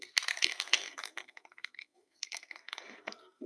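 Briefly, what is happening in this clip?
Aerosol can of matte lacquer being shaken before spraying.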